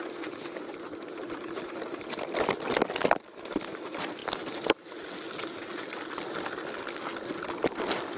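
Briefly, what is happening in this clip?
Mountain bike rolling downhill over loose gravel and dry packed dirt: a steady crunch and rumble of the tyres, with frequent sharp knocks and rattles as the bike jolts over bumps and stones.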